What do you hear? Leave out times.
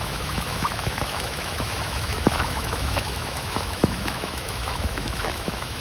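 Rain falling.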